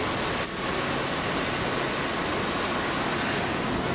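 Steady mechanical hum of an idling vehicle engine and fan noise, with one short click a little under a second in.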